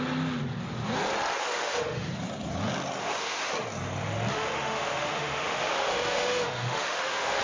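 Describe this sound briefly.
Monster truck engine revving hard, its pitch climbing and falling over and over, with short drops each time the throttle is let off.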